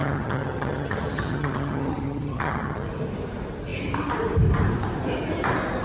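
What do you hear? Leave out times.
Table tennis ball clicking sharply back and forth off the paddles and table in quick runs of rally hits.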